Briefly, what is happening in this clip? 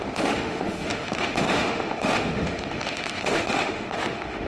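Firecrackers and aerial fireworks going off all around: many sharp bangs at irregular intervals, some loud and some faint.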